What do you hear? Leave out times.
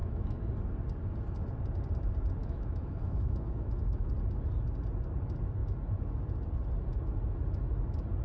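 BMW 760 being driven at speed: steady low rumble of engine and road noise, swelling a little louder now and then.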